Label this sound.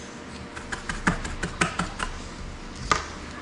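handling clicks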